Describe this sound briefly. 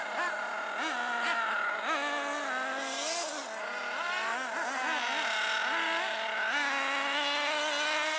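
Small nitro engine of a radio-controlled truggy running hard, its pitch rising and falling over and over as the throttle is worked.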